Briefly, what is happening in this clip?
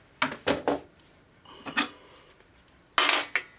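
Irregular wooden knocks and clacks of a plywood pulley and its wooden pivot jig being handled and set down on a table saw.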